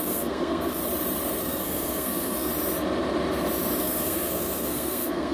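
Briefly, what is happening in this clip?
Steady, even rushing noise of moving air with a faint hum under it.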